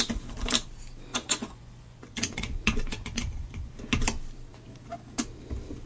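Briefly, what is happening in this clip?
Irregular small clicks and taps of a screwdriver and fingers working on a phonograph's wiring and switch terminals on a metal mechanism plate.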